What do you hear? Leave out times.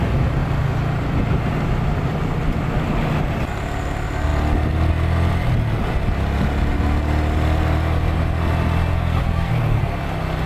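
Motorcycle engine running as the bike rides along, heard from on board with wind noise, its pitch shifting a few times with speed, and traffic including trucks going past.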